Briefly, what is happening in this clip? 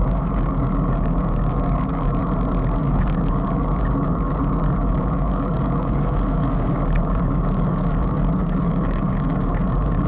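Steady rush of wind on the microphone of a camera mounted on a road bike moving at about 35 km/h, mixed with tyre and road noise. It is a constant low rumble that does not change.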